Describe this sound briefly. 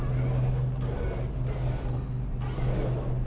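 Traxxas K5 Blazer RC crawler driving in short spurts.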